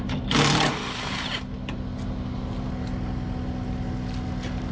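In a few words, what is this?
impact wrench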